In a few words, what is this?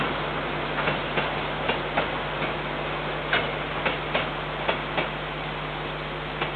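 train wheels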